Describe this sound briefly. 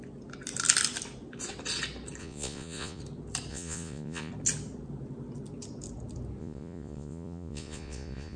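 Close-up chewing and mouth sounds of a person eating boiled shrimp, with small clicks and crackles as the shells are peeled by hand.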